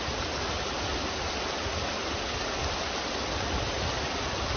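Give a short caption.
Small two-tier waterfall in a mountain stream: water sliding over rock slabs and spilling into a pool, a steady rush of flowing water.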